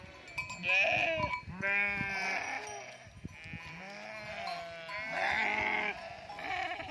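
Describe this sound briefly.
Large flock of sheep and goats bleating, many wavering calls overlapping one after another.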